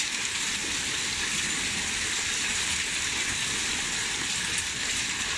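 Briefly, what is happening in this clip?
Small hailstones mixed with rain falling steadily on a wooden deck: a dense, unbroken hiss.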